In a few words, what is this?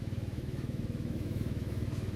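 vehicle engine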